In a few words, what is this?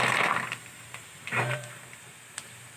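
plastic packet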